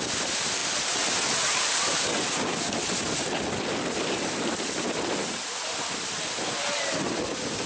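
Strong dust-storm wind blowing hard and buffeting the microphone, a steady rushing that eases briefly about two-thirds through before picking up again.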